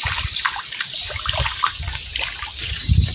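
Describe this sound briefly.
Small irregular splashes and trickling water in an open patch of a duckweed-covered pond as a fish thrashes at the surface.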